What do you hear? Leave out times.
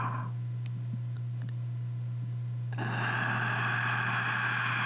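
Long, breathy sustained sounds over a steady low hum.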